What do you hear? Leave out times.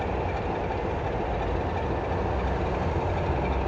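British Rail Class 33 diesel locomotive's Sulzer eight-cylinder engine idling steadily while the locomotive stands.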